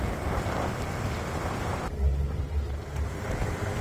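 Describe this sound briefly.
1955 Land Rover Series I's four-cylinder engine and road noise while driving open-topped, with wind rushing over the microphone.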